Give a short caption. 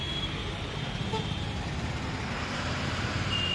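Busy road traffic: engines of passing trucks, auto-rickshaws and motorbikes, with frequent short horn toots scattered through.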